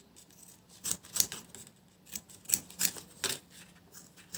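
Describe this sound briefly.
Small curved scissors snipping through printed paper: a run of faint, quick snips and clicks as small pieces are cut out.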